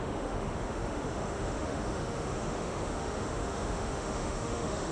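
Steady rush of flowing river water, an even unbroken noise.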